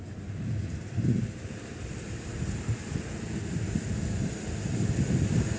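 Wind buffeting the microphone: an uneven low rumble that rises and falls.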